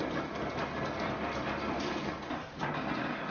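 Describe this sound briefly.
1897 Whitcomb eight-foot metal planer running off a belt-driven line shaft, a steady loud clatter of gearing and belts as the table travels.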